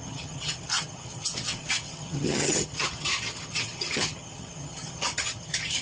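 Light handling noises: scattered small taps, clicks and rustles, with one longer scuff about two seconds in, over a faint steady low hum.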